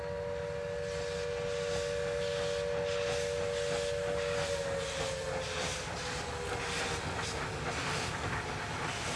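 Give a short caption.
Steam chime whistle of Beyer Garratt 14A 519, a 4-8-2+2-8-4 locomotive, sounding one long blast made of several notes at once. The pitch sags.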